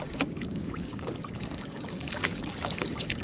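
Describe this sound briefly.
Water lapping and splashing against a kayak's hull, with small splashes from a striped bass held by the jaw in the water alongside while it is revived before release.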